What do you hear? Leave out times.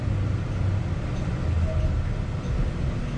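Cabin noise of a moving Viva Blue transit bus: a steady low rumble of engine and road.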